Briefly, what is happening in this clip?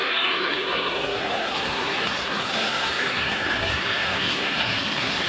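HO-scale model train running along its track, a steady mechanical rattle of wheels on rail and the drive, heard close up from on board the train.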